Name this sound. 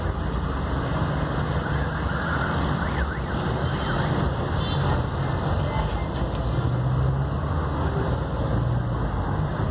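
car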